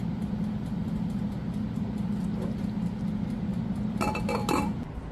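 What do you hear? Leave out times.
Tableware clinking.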